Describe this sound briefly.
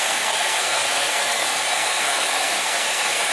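Sliced leeks sizzling in hot oil in a stainless steel frying pan: a steady hiss.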